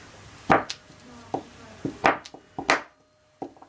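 Chef's knife chopping crumbly cold-process soap into chunks on a wooden tabletop: a few sharp knocks of the blade, the loudest under a second in and twice a little past two seconds, with lighter taps between.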